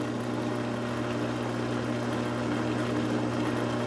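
Drill press running at about 580 RPM, its 1/8 inch bit cutting a pilot hole in 3/8 inch aluminum plate: a steady motor hum.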